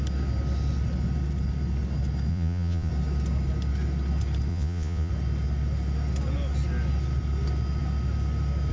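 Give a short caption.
Cabin noise of a Fokker 100 airliner taxiing after landing: a steady low rumble from its rear-mounted Rolls-Royce Tay turbofans at taxi power.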